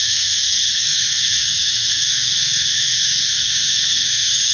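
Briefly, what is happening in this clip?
Loud, steady, high-pitched drone of an insect chorus, unbroken and unchanging throughout.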